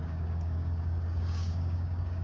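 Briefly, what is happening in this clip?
Vehicle engine and road noise on the move: a loud, steady low drone that eases off and picks up again a couple of times as the speed changes.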